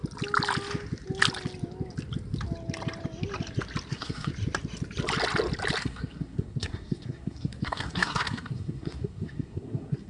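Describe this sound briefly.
Muddy water sloshing and squelching in a flooded hole in a mud bank as hands grope and grip a fish inside it, with several louder bursts of splashing.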